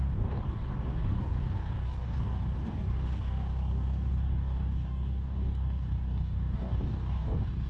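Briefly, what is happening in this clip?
Vintage Case tractor's engine running steadily as it pulls a trailed plough through the soil, a low, even engine note.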